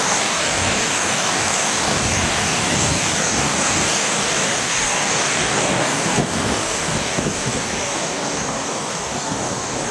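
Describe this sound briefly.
Water pouring over a river weir.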